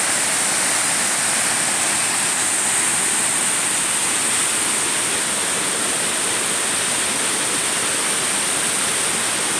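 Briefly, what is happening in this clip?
The Texolo waterfall's heavy fall of water crashing into its plunge pool close by.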